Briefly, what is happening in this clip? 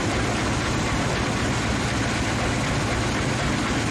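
Band sawmill machinery running steadily with a loud, constant mechanical drone and a low hum under it, the saw turning idle while a log is loaded onto the carriage.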